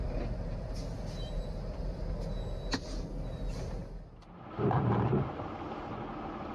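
Heavy truck rumbling along just after a collision, with a sharp knock about two and a half seconds in. After a cut, two short loud sounds about half a second apart, then the steady running noise of a car heard from inside.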